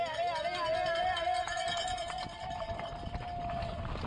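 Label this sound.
shout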